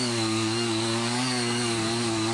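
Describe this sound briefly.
Small petrol engine of a CY50 mini tiller running at high revs while its VB43 rotary tilling blades work the soil, the pitch wavering and dipping under load.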